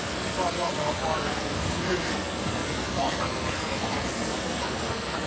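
Steady rush of water running through a log flume ride, with a low fluctuating rumble and distant voices of people over it.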